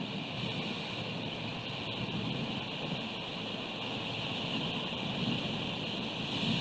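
Wind and rain on an exposed outdoor microphone: a steady hiss over a low rumble.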